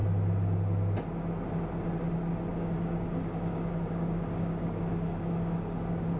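Microwave oven running as it heats food: a steady electrical hum, whose deeper part cuts out with a click about half a second in while a lighter running hum carries on. Another click comes near the end.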